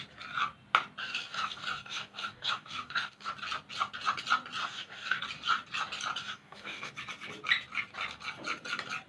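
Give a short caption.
A metal spoon stirring glue and borax activator in a bowl as it thickens into slime.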